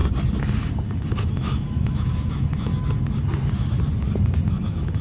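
Pencil writing on paper: the graphite point scratching in short, irregular strokes as letters are written.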